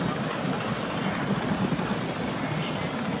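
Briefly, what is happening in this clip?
Steady low rumble of a river passenger launch's engines, with rushing water from the hull pushing through choppy waves.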